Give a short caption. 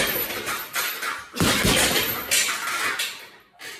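Boxing gloves striking an Everlast heavy punching bag in flurries of fast punches, with short pauses between combinations.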